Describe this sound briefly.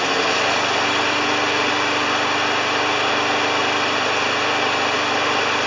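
Briggs & Stratton engine on a Poulan Pro push lawn mower running steadily after a pull start, with no knocking now that the loose blade has been tightened.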